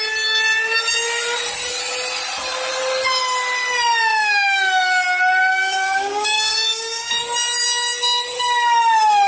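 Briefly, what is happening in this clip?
Corded electric power tool working pine boards, its motor giving a steady whine.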